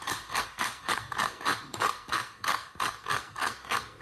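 Qiyi clock puzzle's wheel being turned by hand, its clock dials clicking through their hour positions in an even run of sharp clicks, a little over three a second. The puzzle is being broken in, freshly lubed with DNM-37.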